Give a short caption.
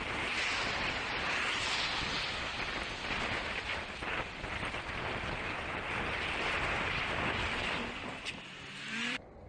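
Wind buffeting the microphone of a camera on a moving mountain bike, mixed with road noise. It builds and swells in gusts as the bike picks up speed.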